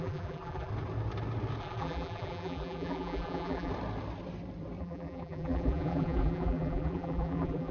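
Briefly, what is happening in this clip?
Rotating cloth brushes of a Mark VII soft-touch car wash scrubbing over the car's glass with water, heard from inside the car: a steady dense rush over a low hum.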